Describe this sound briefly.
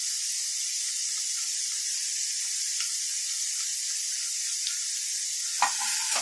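Corn-flour nacho triangles deep-frying in hot oil in a kadai: a steady, even high sizzle.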